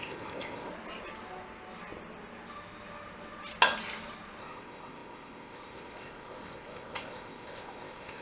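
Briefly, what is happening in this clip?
A metal ladle and pan clanking against an aluminium pressure cooker as a tempered vegetable mixture is scraped out of the pan into it. A few sharp knocks.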